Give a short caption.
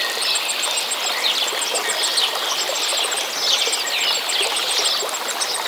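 Many birds chirping and trilling over a steady rush of running water, with a faint, high, rapid ticking throughout.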